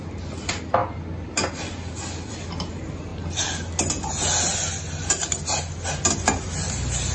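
A perforated steel skimmer scraping and clinking against a stainless steel saucepan as lumps of jaggery are stirred into water. The clinks are scattered at first and come more often from about halfway in.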